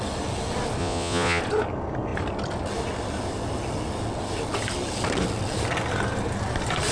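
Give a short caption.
BMX bike riding a concrete skatepark: a steady hiss of tyres rolling on concrete.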